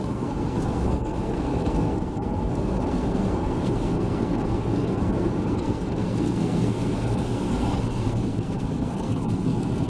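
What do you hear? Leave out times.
Steady road noise heard from inside a moving car: engine hum and tyre rumble on wet asphalt.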